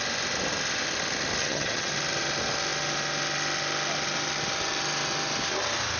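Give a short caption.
Ford F-150 pickup engine running hard at a steady, high throttle, loud and even, heard up close under the open hood. Crushed limestone is being poured into its oil filler, so it is running with abrasive grit in its oil.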